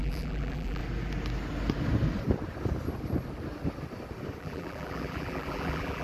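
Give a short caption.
Road traffic heard from inside a vehicle's cabin: a steady low engine rumble as military trucks drive past close alongside.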